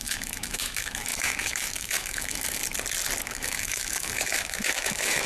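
Plastic wrapping crinkling and crackling irregularly as it is pulled off a deck of cards.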